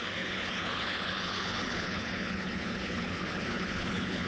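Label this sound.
rain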